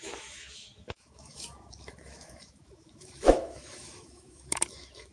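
Close-up eating sounds: spicy instant noodles being slurped and chewed with wet mouth noises, a few sharp clicks, and one louder wet sound about two-thirds of the way through.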